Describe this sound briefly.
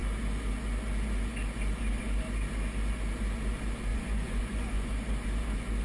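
Piper Navajo's twin piston engines running at low power while taxiing, heard inside the cockpit as a steady, low pulsing drone.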